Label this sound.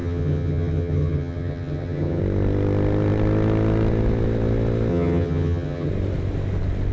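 motorcycle engine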